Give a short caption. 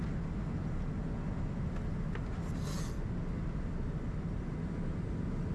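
Steady in-flight cabin noise of a Boeing 787-9 Dreamliner heard from a window seat over the wing: a constant low rush of airflow and GEnx-1B turbofan engine noise.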